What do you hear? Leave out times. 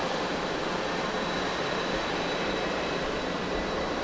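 Boeing 737-800's CFM56-7B jet engines during landing rollout, a steady rushing jet noise with a faint steady whine.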